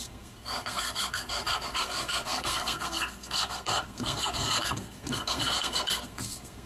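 Graffiti being painted on a wall: rasping, scratchy strokes in runs of about a second with short breaks, a brief high hiss near the start, and one sharp click a little before the end.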